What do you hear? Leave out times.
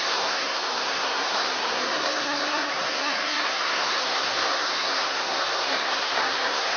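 Steady background din of a busy indoor shopping mall: an even, loud hiss-like wash with no distinct events and faint voices mixed in.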